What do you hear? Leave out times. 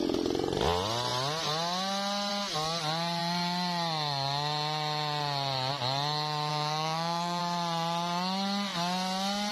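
Two-stroke chainsaw cutting through a felled teak log.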